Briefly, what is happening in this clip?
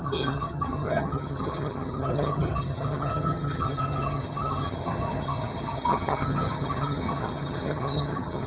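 A flock of sheep and goats walking past, with the clink of small livestock bells, over a steady low rumble of wind on the microphone.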